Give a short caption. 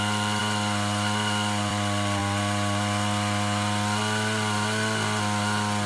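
Zomax ZM5603 two-stroke chainsaw with a 22-inch bar and ripping chain, mounted in a rail mill and running under load as it rips lengthwise through a log.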